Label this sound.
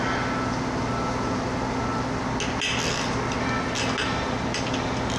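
socket wrench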